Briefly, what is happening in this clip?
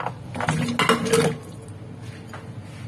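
Dishes clinking and knocking as coconut chunks are tipped from a ceramic bowl into a stainless steel stock pot. The sound comes in two bursts.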